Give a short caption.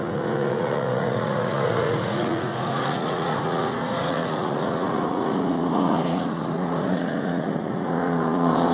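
Dirt-track stock car engines running hot laps, their pitch rising and falling as the cars accelerate and lift through the turns.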